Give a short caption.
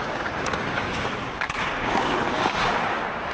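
Hockey skate blades scraping and carving on ice, heard from a camera worn by a skating player.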